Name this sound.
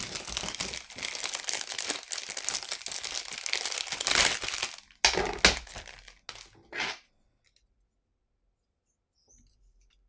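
plastic bag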